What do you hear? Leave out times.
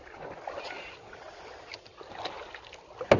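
Shallow water lapping and sloshing around a person wading.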